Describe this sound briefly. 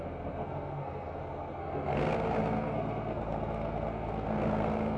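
John Deere 6820 tractor's six-cylinder diesel engine running, its note stepping up and down several times.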